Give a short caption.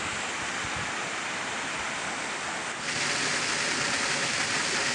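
Small waterfall, several thin streams of water falling over a low rock ledge into a pool: a steady rush of falling and splashing water.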